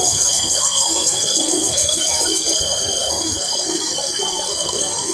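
Chorus of cicadas calling in the trees: a loud, steady, high-pitched buzz with a fast pulsing.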